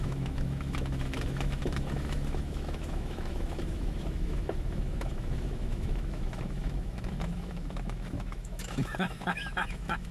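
A 4x4's engine running low and steady as it crawls through a rocky creek, with scattered clicks, knocks and rattles from the bouncing vehicle and its loose gear. A quick run of sharper, louder knocks comes near the end.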